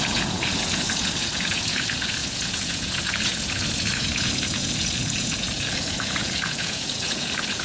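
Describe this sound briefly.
Whole chicken frying in hot oil in a pan: a steady sizzle with many small scattered crackles.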